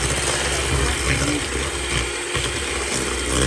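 Electric hand mixer running steadily, its beaters churning thick cake batter in a stainless steel bowl.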